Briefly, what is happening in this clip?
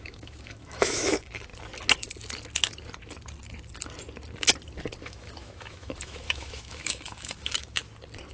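Close-miked chewing and eating sounds of people eating grilled fish and rice with their hands: wet mouth clicks, lip smacks and occasional crisp bites at irregular intervals.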